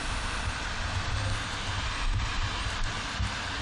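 Low background noise on a desk microphone: a faint low rumble and hiss, with a few soft low thumps about two and three seconds in.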